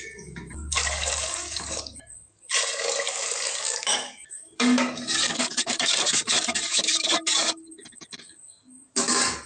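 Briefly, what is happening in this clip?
A metal spoon scraping and stirring tomato masala in a metal pot, with water poured in and splashing as it is stirred. The sound comes in irregular bursts of scraping and sloshing, with a few sharp clinks of the spoon against the pot.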